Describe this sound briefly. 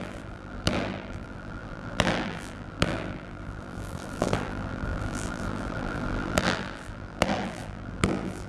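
Hammer blows on a cut sole piece laid over a glued EVA rubber sheet, pressing the pasted layers together.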